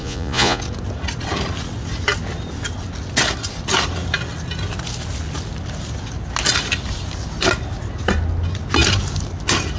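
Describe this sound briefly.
A metal garden hoe chopping into soil and weeds.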